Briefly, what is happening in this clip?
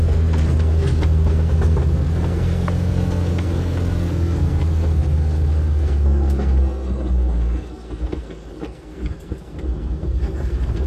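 Off-road vehicle's engine running steadily as it drives over a rough dirt track, heard from inside the open cab, with scattered knocks and rattles.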